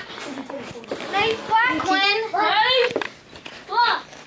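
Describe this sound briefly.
Young children laughing and calling out excitedly, in short repeated bursts of high-pitched laughter.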